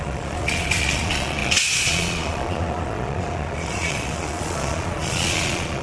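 Chalk scraping on a blackboard in a series of short strokes, over a steady low hum.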